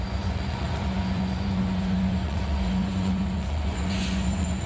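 Union Pacific diesel-electric locomotive passing close by at low speed, its engine running with a steady low drone. It is towing the dead Big Boy 4014 steam locomotive, whose wheels and running gear rumble along the rails. A short hiss comes about four seconds in.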